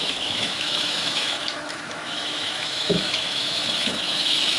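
Small remote-control toy car's electric motor and gears whirring with a steady high whine, cutting out briefly about two seconds in, with a single knock about three seconds in.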